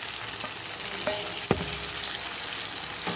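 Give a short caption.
Chopped tomatoes sizzling in hot oil with fried onions in a metal kadai, a steady hiss as they start to fry.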